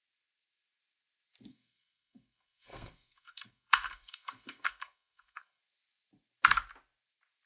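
Typing on a mechanical keyboard: a quiet start, then a run of keystrokes, quickest about halfway through, and a louder clatter of keys near the end.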